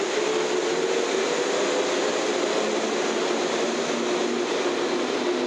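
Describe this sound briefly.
JR West 115 series electric train pulling out of the station.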